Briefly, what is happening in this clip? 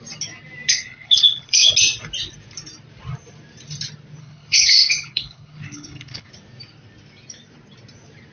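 Caged lovebirds giving shrill chirps and squeaky chatter in short bursts, with quiet gaps between.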